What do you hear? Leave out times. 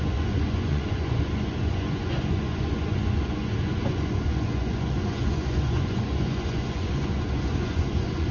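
Meat sizzling and simmering in sauce in a frying pan, over a steady low rumble.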